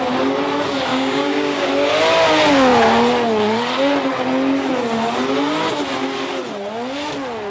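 A car drifting: the engine note wavers up and down under throttle as the tyres screech, fading away toward the end.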